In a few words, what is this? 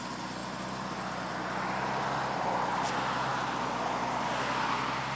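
car engine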